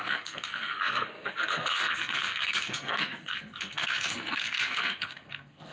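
A pug sniffing and snuffling as it noses at dog puzzle toys, with rapid irregular clicks and clatter of the wooden and plastic puzzle pieces.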